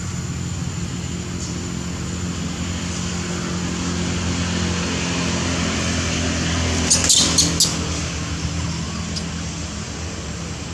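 A motor engine running steadily, growing louder to about six and a half seconds in and then fading, with a quick run of four or five sharp clicks about six and a half seconds in.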